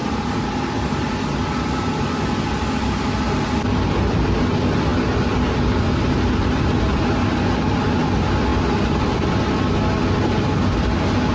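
Steady mechanical rumble and hiss of bakery machinery, growing a little louder about three and a half seconds in.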